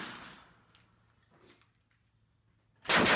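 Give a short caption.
Hand-cranked Gatling gun firing .45-70 Government rounds.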